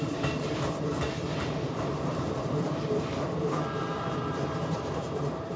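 Keikyu electric train cars passing over a level crossing: a steady low rumble with wheel clatter over the rail joints. The crossing's warning bells ring over it, and higher tones come in about four seconds in.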